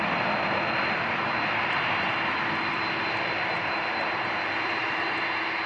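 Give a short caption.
Jet airliner engines running loud and steady.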